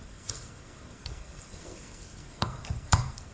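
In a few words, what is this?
whistling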